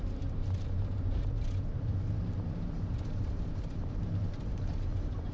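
Steady low engine and road rumble heard from inside the cabin of a moving vehicle.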